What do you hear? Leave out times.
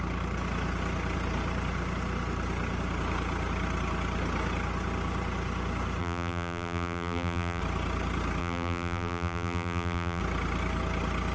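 Swaraj 855 tractor's three-cylinder diesel engine running steadily at low, even revs, heard close up.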